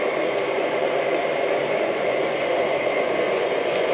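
Hydraulic pump of a 1/14 scale hydraulic RC excavator running steadily, a constant whir with a thin high whine.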